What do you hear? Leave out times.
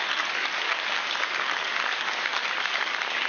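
A large audience applauding steadily, the dense clatter of many hands clapping.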